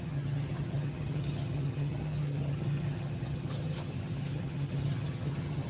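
Outdoor ambience: a steady low rumble with about three short, high chirps that rise and then hold, and a faint click near the middle.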